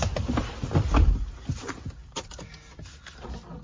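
Knocks and thumps of someone settling into the driver's seat of a ute cabin, the heaviest thud about a second in, then quieter rustling and handling noise.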